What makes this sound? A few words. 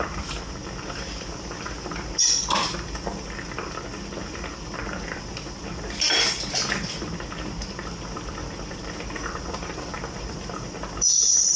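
cooking pot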